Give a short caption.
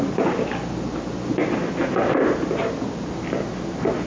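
A spoon knocking and scraping against plastic mixing bowls as whipped cream and chocolate pudding are scooped out and spooned into a glass bowl. The knocks are scattered and irregular.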